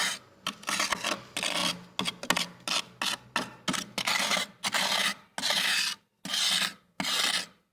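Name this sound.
frost scraping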